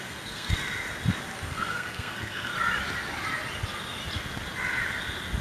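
A crow cawing, short calls repeated three or four times. Low thumps about a second and a half and a second in, and a low rumble near the end.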